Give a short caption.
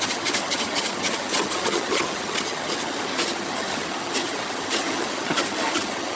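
A large round bristle brush dabbed onto a painted fascia board with punching strokes: a quick, uneven run of soft taps and scratchy bristle rubs.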